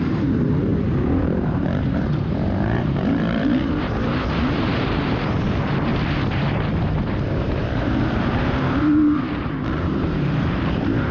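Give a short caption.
Several motocross bikes racing, their engines revving up and down over one another without a break.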